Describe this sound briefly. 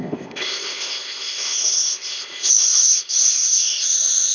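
Belt grinder running, its abrasive belt grinding the edge of a steel knife blank.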